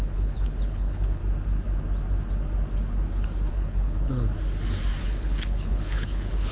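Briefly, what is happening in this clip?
Wind buffeting the microphone: a low rumble that rises and falls unevenly.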